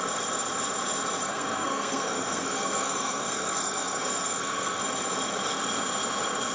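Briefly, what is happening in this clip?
Metal lathe running as a parting tool cuts into a spinning steam pipe ring, parting it off. The steady cutting noise carries high-pitched whining tones.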